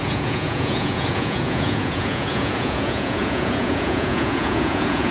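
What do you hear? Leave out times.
Maize thresher (corn sheller) running steadily while corn cobs are fed into it, a loud continuous machine noise with no pauses.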